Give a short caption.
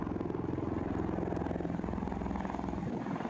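Bell Boeing V-22 Osprey tiltrotor running on its twin Rolls-Royce T406 turboshaft engines: a steady low drone with a pulsing rotor beat.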